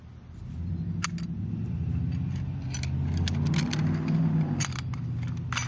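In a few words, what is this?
metal hardware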